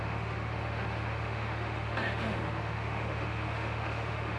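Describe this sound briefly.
Narrowboat diesel engine running steadily under way, a constant low drone.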